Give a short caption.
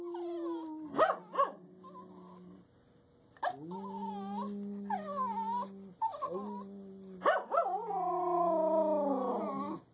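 Two English Cocker Spaniels howling together in long drawn-out notes, one voice held low and steady while another wavers and glides above it, with short sharp yelps between the howls.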